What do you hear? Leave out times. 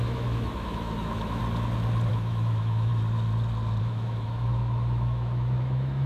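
Supercar engines running at low revs in street traffic.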